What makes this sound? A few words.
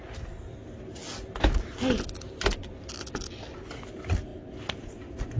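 door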